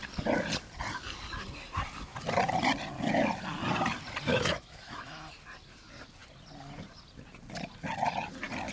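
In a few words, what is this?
dog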